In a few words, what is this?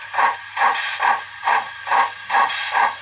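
model train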